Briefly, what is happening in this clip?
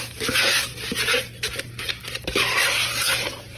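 Thick wet paste of Ajax cleanser powder being squished by hand and scraped and poured out of a plastic tub, in irregular bursts of wet, crackly squishing with many small clicks.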